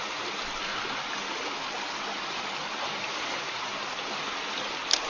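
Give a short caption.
Small stream of water spilling from a culvert outlet into a creek pool, a steady splashing trickle. A soft knock and a couple of brief clicks sound over it.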